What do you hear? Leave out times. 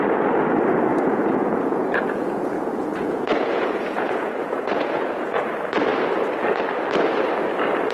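Fireworks display: aerial shells bursting in quick succession, many sharp bangs and crackles over a steady rumble.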